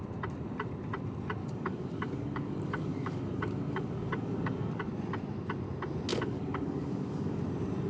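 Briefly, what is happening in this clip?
Inside an HGV lorry cab: the truck's diesel engine and road noise running steadily.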